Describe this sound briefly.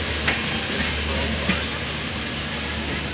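A passenger train running slowly, heard from inside the coach: a steady low rumble, with a few sharp clacks from the wheels crossing rail joints.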